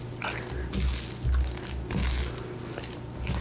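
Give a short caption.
Hands kneading a wet, high-hydration sourdough dough in a bowl.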